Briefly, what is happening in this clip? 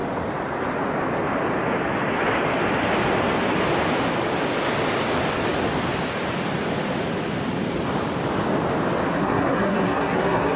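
Ocean surf breaking and washing up a sandy beach.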